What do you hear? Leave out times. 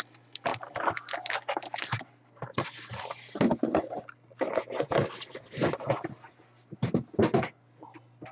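Gold foil pack wrappers crinkling and tearing as trading card packs are handled and opened, with scattered scrapes and clicks from the cards and the box.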